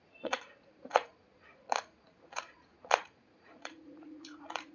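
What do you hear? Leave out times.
Raw, uncooked basmati rice grains crunched between the teeth while chewing.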